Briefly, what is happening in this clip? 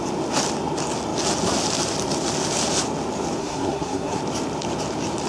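Hands and a wooden massage stick rubbing and pressing an oiled foot sole, making soft slick rubbing sounds and small clicks over a steady hiss.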